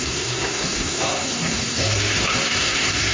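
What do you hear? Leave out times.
Chopped onion and tomato paste sizzling in hot oil in a frying pan, stirred with a spoon that taps and scrapes against the pan now and then.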